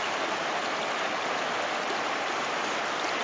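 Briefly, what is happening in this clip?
Shallow river at low water running over and around stepping stones and concrete blocks: a steady rushing babble with a few faint small splashes.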